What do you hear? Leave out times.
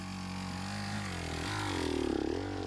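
Single-cylinder enduro motorcycle climbing a rocky trail, its engine note rising and falling with the throttle.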